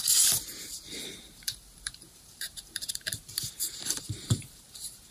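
Small, scattered clicks and scrapes of a hex driver tightening small screws into a plastic RC helicopter backplate RPM sensor plate. A short rustle of a hand brushing close to the microphone comes first.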